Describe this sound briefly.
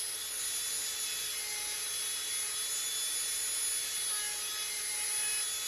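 Tulsi wood being worked with a tool to shape mala beads: a steady, unbroken working noise with a faint constant whine under it.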